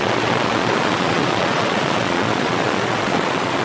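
Shallow rocky stream rushing over and between stones: a steady, even rush of water.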